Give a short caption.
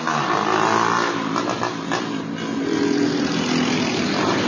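Motorcycle engines revving hard and repeatedly, rising and falling in pitch as riders pull wheelies past.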